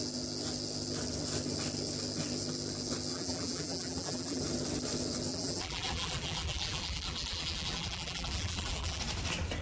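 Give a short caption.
Flexible-shaft rotary tool running with a steady hum as its burr grinds a black walnut handle.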